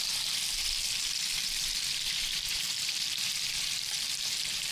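Bite-sized Cajun-battered brook trout pieces deep-frying in hot oil: a steady sizzle with small crackles, about three minutes into cooking and nearly done.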